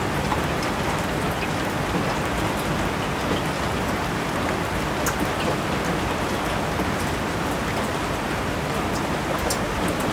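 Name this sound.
rain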